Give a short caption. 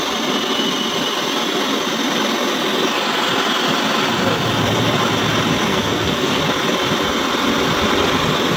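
Steady hiss of a gas brazing torch flame playing on a refrigerator's refrigerant line joint as it is brazed.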